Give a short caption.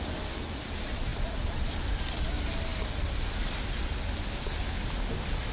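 Steady outdoor hiss, with a low wind rumble on the microphone underneath.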